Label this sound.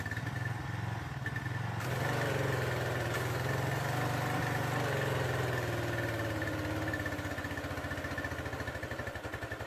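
pressure washer engine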